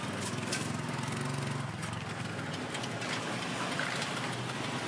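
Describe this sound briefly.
Street traffic and motor noise as a steady background.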